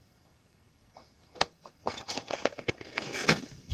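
Fidget spinners and their plastic packaging being handled and set down on the floor: a single click, then from about two seconds in a dense run of crinkling, rustling and clicking.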